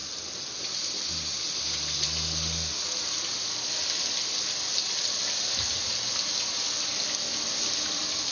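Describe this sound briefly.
Water spraying from a garden hose onto the metal lid and control panel of a gas grill.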